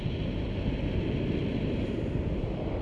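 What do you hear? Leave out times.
Wind rushing and buffeting over the camera's microphone during a tandem paraglider flight: a loud, steady rush of air noise.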